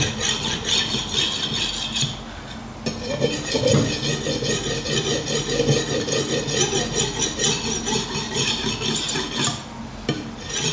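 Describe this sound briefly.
Steel kitchen-knife blade being stroked again and again across the unglazed foot ring of an upturned ceramic mug, a gritty scraping of steel on ceramic as the edge is ground and sharpened, with steel being worn off onto the mug as grey streaks.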